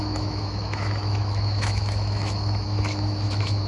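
Steady high-pitched insect chorus over a steady low hum, with scattered faint clicks and shuffling steps.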